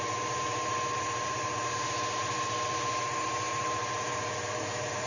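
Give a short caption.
KitchenAid stand mixer motor running steadily with a steady whine, driving the pasta cutter attachment as a sheet of dough is fed through and cut into ribbons.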